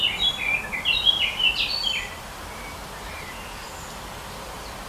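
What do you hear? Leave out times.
Birds twittering in rapid runs of short high chirps, in three spells.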